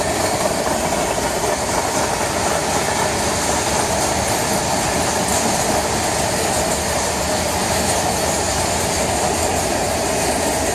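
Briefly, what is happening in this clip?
Freight cars of a mixed manifest train rolling past at steady speed: the even, unbroken noise of steel wheels running on the rails.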